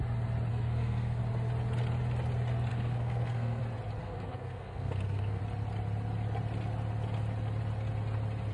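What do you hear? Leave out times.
Golf cart driving along, heard from the seat: a steady low drone from its motor and drivetrain with a faint whine above it that drifts a little in pitch. The drone drops away briefly a few times, as when the pedal is eased.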